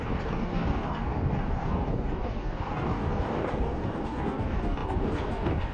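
Electric go-kart running on the track: a loud, steady noise, heaviest in the low end, with no engine note.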